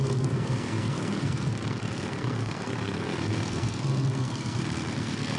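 RC scale Fokker D.V model's combustion engine running at a low idle as the biplane taxis, with an uneven low pulsing.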